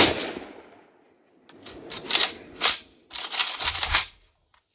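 A single shot from an Izhmash Saiga AK-pattern rifle in 5.56/.223 just after the start, ringing away over most of a second. Then a string of sharp metallic clicks and clacks as the emptied rifle is handled at its receiver and magazine.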